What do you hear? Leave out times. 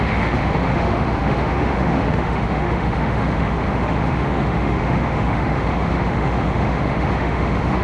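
Car ferry's engines and machinery running with a steady low hum and rumble.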